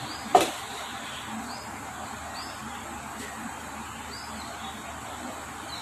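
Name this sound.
kitchen ambience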